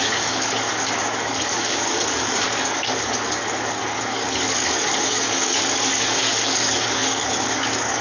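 Shower spray running steadily into a bathtub, the water splashing on the tub floor and on a husky's wet fur.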